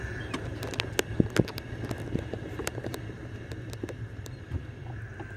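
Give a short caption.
Golf cart driving along a road.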